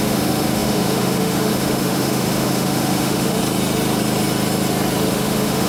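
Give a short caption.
Portable band sawmill's gas engine running steadily under throttle as the saw head moves along a squared timber, sawing it into 3x3 posts.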